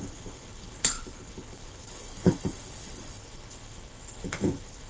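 Pliers working a wire fastening on a vacuum flask's lid lock, making a few light, uneven clicks and taps. The sharpest click comes just after a second in, and a quick double tap follows about two and a half seconds in.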